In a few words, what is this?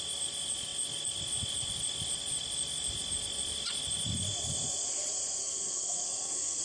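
insects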